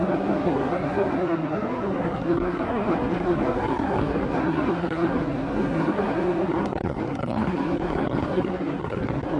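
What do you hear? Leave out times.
Boat engines running steadily on a river, with wind and water noise on the microphone.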